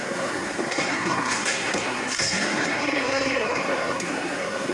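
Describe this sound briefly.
Steady hum of forging machinery with several held tones.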